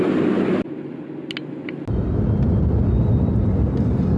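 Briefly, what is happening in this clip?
Steady background noise with a low hum, broken by four abrupt cuts where short clips are joined.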